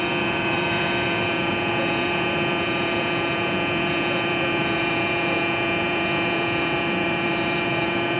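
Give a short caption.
Hydraulic test bench's pump unit running steadily with a continuous hum and a high whine, pushing a telescopic hydraulic cylinder out on its extension stroke.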